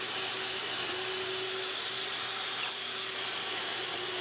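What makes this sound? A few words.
drill and vacuum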